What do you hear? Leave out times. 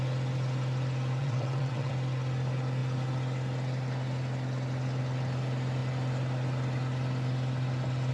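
Old Chevy C10 pickup's engine and loud exhaust droning steadily at a constant highway cruising speed, heard inside the cab.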